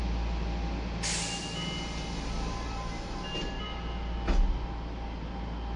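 Nagoya Municipal Subway Meijo Line 2000 series train heard from inside the car while running, with a steady low rumble. A hiss of air starts about a second in and lasts about two seconds, with faint high tones alongside it. There is a single knock near the end.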